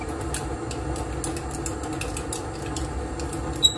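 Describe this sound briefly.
A cooking spoon knocking and scraping against a nonstick pot while powder is stirred into simmering broth.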